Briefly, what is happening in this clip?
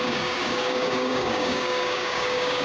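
Vacuum cleaner running: a steady hum over an even hiss, with slight wavering lower down.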